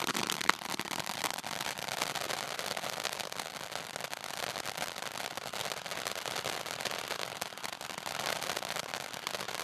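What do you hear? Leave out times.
Ground fountain firework spraying.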